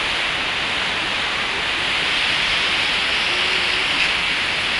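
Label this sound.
ambient noise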